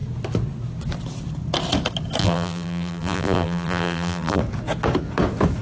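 Knocks and clacks of hard trading-card boxes being set down and handled on a table: about eight sharp knocks, the loudest about two and a half seconds in and several close together near the end.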